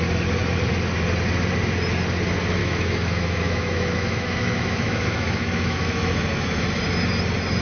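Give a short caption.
Valtra farm tractor's diesel engine running hard under heavy load as it drags a tractor-pull weight-transfer sled down the track.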